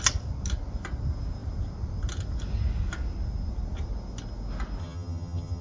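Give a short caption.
Open-ended 13 mm spanner clicking on the 8 mm set bolt of a stretcher's swivel caster as the bolt is worked loose counterclockwise: a scatter of light metal clicks.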